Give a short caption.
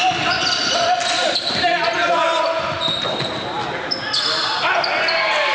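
Live basketball game sound in a gymnasium: the ball bouncing on the hardwood floor while players and spectators shout and call out, all echoing around the hall.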